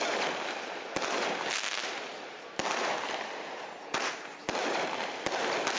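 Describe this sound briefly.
Aerial fireworks bursting overhead.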